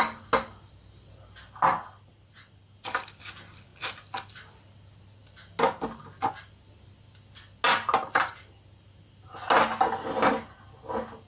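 Glass serving bowls being set down and shifted on a table beside a steel plate. About half a dozen sharp clinks and knocks come spread through, each ringing briefly, with softer scraping and handling noises between them.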